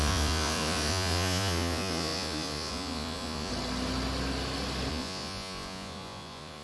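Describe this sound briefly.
Sudiro Tungga Jaya intercity coach's diesel engine running as the bus moves slowly past at close range.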